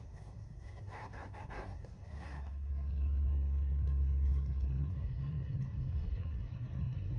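A wooden cutting board handled over a plastic tub: a single knock, then a couple of seconds of scraping and clicking. After that a low rumble swells up, peaks and settles into a steady low hum.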